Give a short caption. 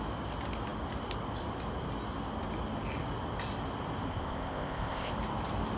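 Steady, high-pitched chorus of crickets trilling without a break, with a few faint ticks.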